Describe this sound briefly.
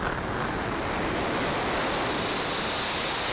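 Onboard sound of a Level 3 high-power rocket flying on an M1315 motor. The motor lights with a sharp crack and a loud rushing roar, which slowly fades as the rocket climbs and slows, with a whistle from the airflow that falls steadily in pitch.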